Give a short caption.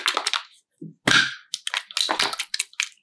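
Many sharp clicks and snaps from a hard plastic toy being handled over a tray of slime.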